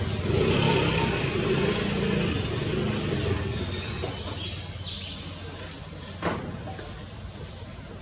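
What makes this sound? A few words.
vehicle engine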